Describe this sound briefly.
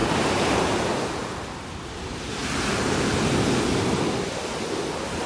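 Black Sea surf breaking on a sandy beach.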